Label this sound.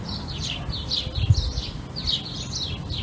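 chirping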